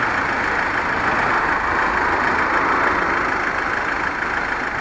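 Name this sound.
vehicle engine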